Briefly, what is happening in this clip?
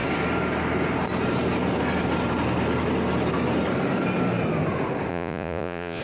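Borewell being flushed with compressed air from a truck-mounted compressor, which drives silty water up and out of the well: a loud, steady rushing hiss over an engine drone.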